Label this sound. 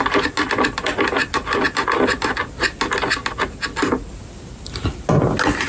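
plastic housing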